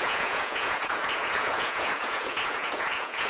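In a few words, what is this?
applause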